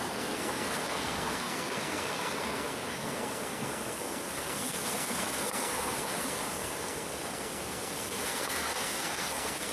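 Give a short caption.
Steady wash of small waves on a shore.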